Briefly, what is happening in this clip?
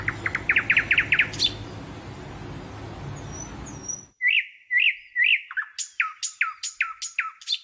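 Small birds chirping in short repeated notes and quick trills.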